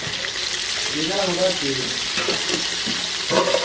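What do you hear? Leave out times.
Whole poa fish frying in oil in a karahi over a fire, a steady sizzle as they finish cooking.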